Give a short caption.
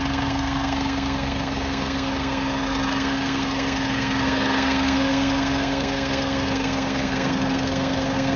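Homemade coaxial helicopter running steadily: its Suzuki Hayabusa inline-four motorcycle engine and rotors make a loud, even hum at an unchanging pitch.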